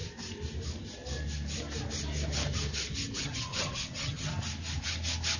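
Hand air pump inflating a foil balloon: a fast, even series of hissing pump strokes, about five a second, with wind buffeting the microphone.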